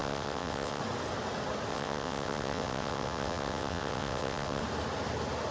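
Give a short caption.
Rain-swollen creek rushing over rock ledges in white-water riffles: a steady, unbroken rush of water.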